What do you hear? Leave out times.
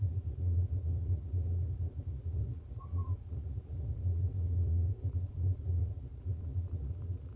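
A mother cat purring steadily while her newborn kittens nurse.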